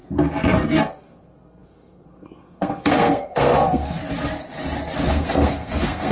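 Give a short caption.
Steel wool scrubbing a metal oven rack in a sink.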